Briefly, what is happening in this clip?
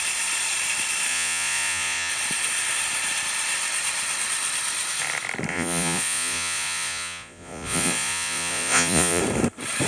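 Four Lego Power Functions XL motors and their gearing whirring steadily as the tracked Lego Technic vehicle drives on snow, cutting out and starting again several times.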